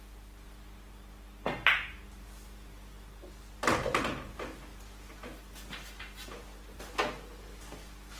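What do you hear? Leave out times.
A few sharp clicks and knocks of pool balls being handled and set down on a pool table.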